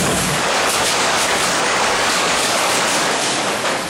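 Hand-held correfoc fire fountains (carretilles) spraying sparks with a very loud, continuous rushing hiss and crackle.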